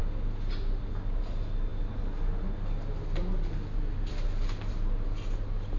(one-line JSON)
{"title": "Poznan, new bus depot - waiting room", "date": "2014-12-24 15:31:00", "description": "(binaural) waiting room of the new main bus depot in Poznan, located on the ground floor of a big shopping centre. people purchasing tickets for their joruneys. ticket sales person talking to them through a speaker. shopping center sounds coming from afar.", "latitude": "52.40", "longitude": "16.91", "altitude": "76", "timezone": "Europe/Warsaw"}